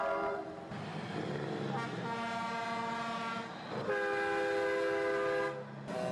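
Air horns on vintage semi trucks sounding a series of long blasts, each a steady chord of several notes lasting a second or two, with short gaps between them. Diesel engines are running underneath.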